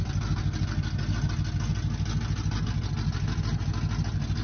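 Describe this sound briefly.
1984 GMC pickup truck's engine idling through open exhaust pipes with no mufflers: a steady, deep rumble of rapid, even exhaust pulses.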